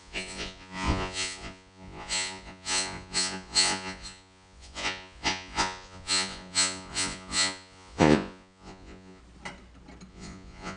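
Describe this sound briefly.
A 3/8-inch drive ratchet clicking as 8 mm bolts are backed out of a Briggs & Stratton small engine's starter cover.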